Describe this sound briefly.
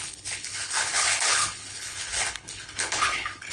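Plastic packaging rustling and crinkling in the hands as a small plastic toy is taken out of it, with irregular light clicks and scrapes.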